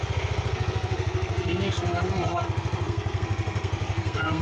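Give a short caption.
A Yamaha Mio scooter's small single-cylinder four-stroke engine runs steadily just after its carburetor has been reassembled, now without fuel leaking from the overflow hose.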